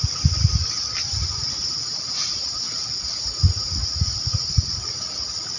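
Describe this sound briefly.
Steady, high-pitched chorus of insects. Short bursts of low rumble on the microphone come and go several times.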